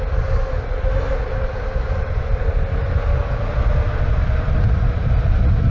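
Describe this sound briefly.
Electric skateboard's direct-drive hub motors whining as it rolls at speed.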